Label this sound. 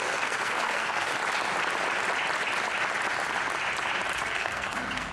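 audience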